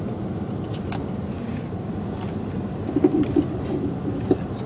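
Steady engine and road noise heard from inside a moving coach, with a few louder knocks and rattles about three seconds in and one more a second or so later.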